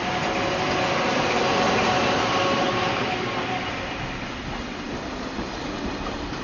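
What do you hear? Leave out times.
Train running past, its rolling noise swelling and fading.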